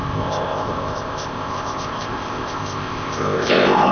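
Marker pen writing on a whiteboard, a run of short strokes.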